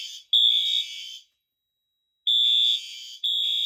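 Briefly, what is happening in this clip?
Fire alarm horns and horn strobes (System Sensor P4R, Wheelock MT-24-LSM, FCI HE-8F-STW) sounding in full alarm in the temporal-3 pattern.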